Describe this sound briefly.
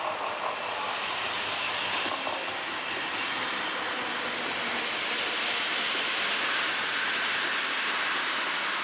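SA138 diesel railcar hauling a 120A trailer car passing close by.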